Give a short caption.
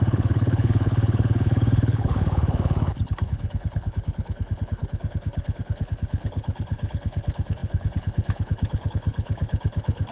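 Royal Enfield Meteor 350's single-cylinder engine pulling the bike along the road.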